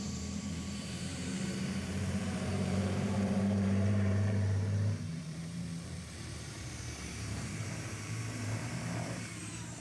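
Hand-held corded electric drill running, a steady motor hum that cuts off abruptly about five seconds in, then runs again more quietly.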